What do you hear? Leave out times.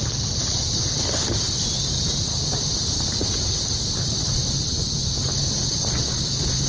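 Steady, high-pitched chorus of insects singing in the woods, with footsteps through the undergrowth and a few sharp snaps.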